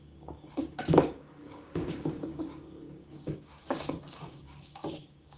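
Terry-cloth towel rustling and rubbing over a wet baby monkey, with scattered short knocks and handling noises; the loudest is a sharp burst about half a second in.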